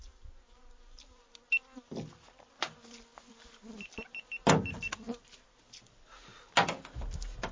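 Sharp knocks and rustles of gear being handled, with an insect buzzing close by for a second or so. Near the middle comes a quick run of short, evenly spaced high chirps.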